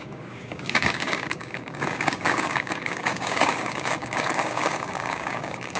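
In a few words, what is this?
chip bag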